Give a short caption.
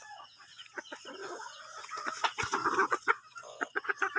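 Chickens clucking and calling.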